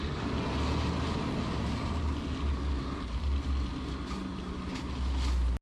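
Kenworth C500 heavy-haul truck driving on a gravel road: its Cummins ISX diesel engine runs steadily under way with a deep rumble, mixed with tyre and road noise. The sound cuts off suddenly near the end.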